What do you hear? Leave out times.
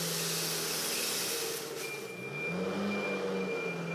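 Forklift engine running and speeding up and slowing as it manoeuvres, while a heavy-duty brush sweeper's bristles sweep across a concrete floor, giving a loud scraping hiss during three sweeping passes. Between the passes a steady high alarm tone sounds.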